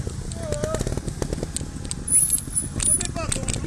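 Trials motorcycle engine idling, with a steady low rumble and a rapid, irregular ticking.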